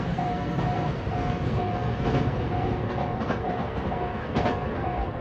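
Japanese level-crossing warning bell ringing, an even repeated ding a little under twice a second, over the rumble of a 521 series electric train running away down the line.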